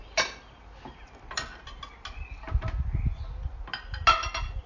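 Kitchenware clattering as pots, lids and utensils are moved about and set down on a wooden worktable: a handful of sharp knocks, the loudest about four seconds in with a brief ring.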